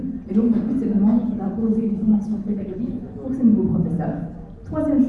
Centre, Ottignies-Louvain-la-Neuve, Belgique - Cactus Awakens
Students trade union presents their programm with a view to the future elections.
Ottignies-Louvain-la-Neuve, Belgium, 11 March 2016, ~14:00